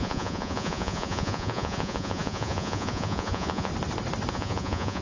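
Helicopter rotor and engine noise, a steady, fast chop.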